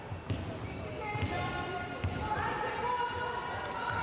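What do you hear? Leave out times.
Indoor basketball game: the ball bouncing on the wooden court, many short high squeaks from shoes on the floor, and players' voices, all echoing in a large sports hall.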